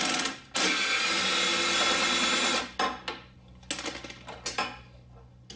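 A power tool runs steadily for about two seconds as a bolt is backed out of the ATV's front fairlead mount, followed by several short metal clicks and clanks as the loosened hardware is handled.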